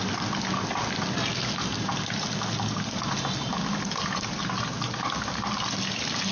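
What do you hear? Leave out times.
Fish pieces frying in hot mustard oil in a non-stick pan.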